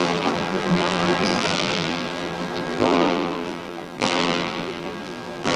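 Drill rifles handled in unison by a drill squad: five sharp cracking impacts about every second and a half, each ringing out in a large gymnasium.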